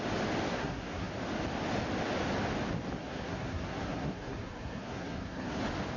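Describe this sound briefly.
Heavy ocean surf breaking and rushing on the shore in a big swell, its loudness rising and falling wave by wave, with wind buffeting the microphone.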